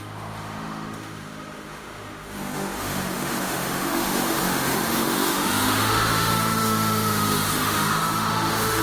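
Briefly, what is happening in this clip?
Harbor Freight Atlas 80V battery-powered lawn mower running as it cuts grass, a steady hum of the spinning blade and electric motor.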